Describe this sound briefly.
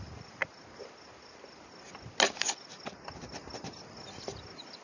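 Horned lark singing faintly.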